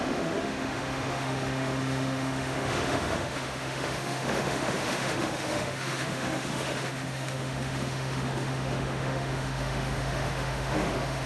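Industrial wood hammer mill running with a steady low hum, with irregular clattering and crackling as wood scraps fed in by its belt conveyor are crushed, busiest in the first half.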